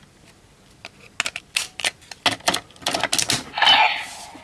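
Hard plastic parts of a DX Mirai Driver toy belt clicking and rattling as the Kikai face plate is fitted onto it by hand: a run of irregular sharp clicks, followed about four seconds in by a brief fading rush of sound.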